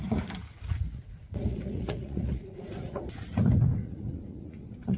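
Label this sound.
kayak rack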